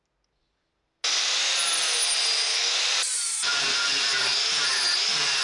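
Angle grinder fitted with a spiked carbide wood-carving disc, running and grinding into a block of wood; it starts about a second in, breaks briefly near the middle, and cuts off sharply near the end, its tone wavering as the disc bites. Faint clicks of the disc being handled come before it.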